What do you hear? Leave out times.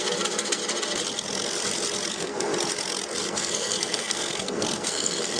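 Wood lathe running with a bowl gouge cutting into a spinning, punky spalted oak blank to rough it round.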